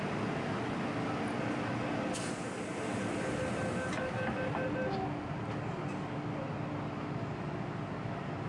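MTR M-Train electric multiple unit heard from inside the car as it pulls away from a station: a steady loud rumble of running noise with faint steady whining tones. A brief sharp hiss comes about two and a half seconds in.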